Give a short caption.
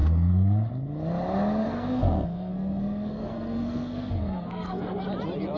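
Audi TT rally car accelerating hard out of a junction.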